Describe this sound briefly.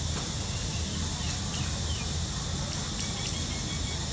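Steady outdoor insect chorus, a high continuous trilling, over a low steady rumble.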